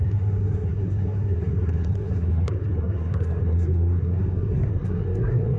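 A motor vehicle's steady low engine and road rumble, with a faint whine that rises slightly in pitch about halfway through.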